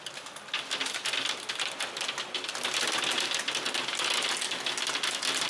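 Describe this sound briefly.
Hail and heavy rain pelting a window and sill in a severe storm.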